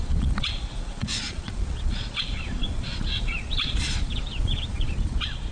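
African goshawk calling: a run of short, sharp, high notes, some quickly slurred up or down in pitch, repeated at irregular intervals, over a low background rumble.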